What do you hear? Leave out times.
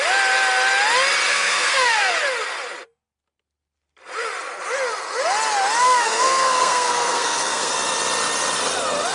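Harbor Freight Atlas 80V brushless cordless chainsaw: three short trigger squeezes whose whine rises and falls.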